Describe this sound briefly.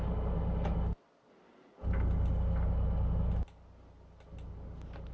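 Fishing boat's engine running with a steady low hum, with faint clicks on top.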